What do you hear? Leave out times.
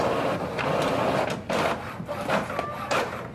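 HP OfficeJet Pro 9130e inkjet printer running a print job.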